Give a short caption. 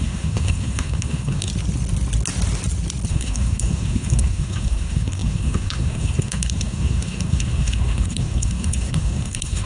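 Split wood logs burning in a fireplace, crackling with scattered snaps and pops.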